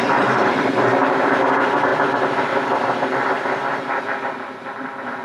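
Dense cluster of many overlapping, sustained trumpet notes layered together, forming a rough, massed brass texture that grows gradually quieter through the second half.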